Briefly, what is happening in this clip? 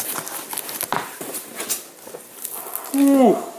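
A large cardboard shipping box being handled and opened by hand: sharp knocks and taps on the cardboard with crinkling of the packing in between.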